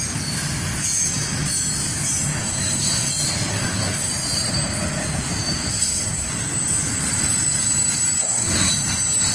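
Double-stack container train's well cars rolling past close by: a steady low rumble of steel wheels on rail, with high-pitched wheel squeal coming and going over it.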